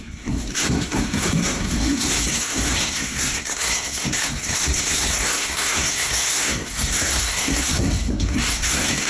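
Mini goldendoodle puppies playing with toys: an irregular, busy scuffling and rustling of paws and plush toys, with puppy noises mixed in.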